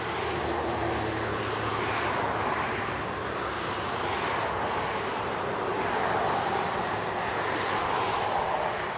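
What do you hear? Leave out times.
Class 66 diesel locomotive's EMD two-stroke V12 engine running under power as it hauls a train of empty steel wagons along the track.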